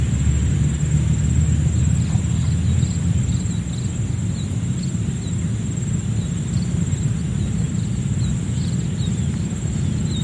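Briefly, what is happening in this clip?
Outdoor field ambience.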